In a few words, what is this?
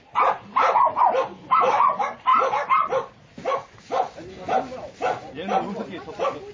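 dog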